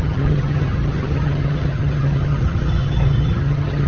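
Steady low rumble of street traffic, with a brief faint high tone about three seconds in.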